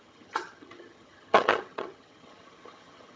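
A woman's short breathy gasps, reacting to cold water just poured over her face: one gasp, then a quick cluster of three about a second later.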